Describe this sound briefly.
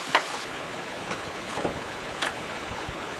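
Steady rushing of stream water, broken by about eight short, sharp wooden knocks and cracks scattered through it as branches are handled and laid by the campfire.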